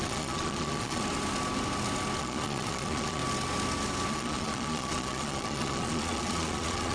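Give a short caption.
Kubota M4-071D tractor's diesel engine running steadily while driving a Woods BW12 batwing rotary mower, with a steady high whine running through it.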